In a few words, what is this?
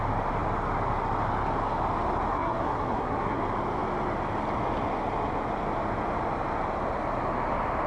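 vehicle noise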